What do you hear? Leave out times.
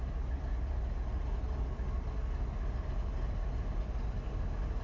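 GE ES44DC diesel-electric locomotive's GEVO V12 engine running with the locomotive standing still, heard up close: a loud, steady, deep drone that does not change.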